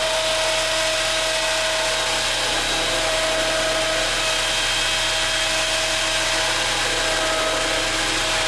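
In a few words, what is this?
router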